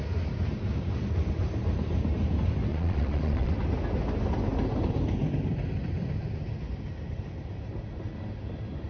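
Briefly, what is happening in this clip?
CSX freight train's cars rolling past: a loud, steady rumble and clatter of steel wheels on rail.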